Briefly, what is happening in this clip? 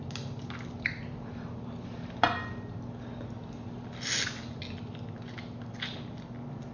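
Eating boiled crawfish with coconut sauce: scattered small wet clicks, squishes and shell cracks as the meat is picked from the shells, dipped in the sauce and bitten.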